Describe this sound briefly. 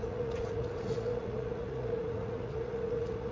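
Steady room hum with one constant mid-pitched tone.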